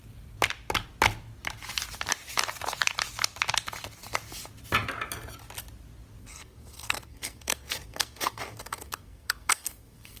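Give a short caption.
Paper blind bags being handled and opened: crinkling and rustling of paper in clusters of sharp crackles, with quieter stretches in between.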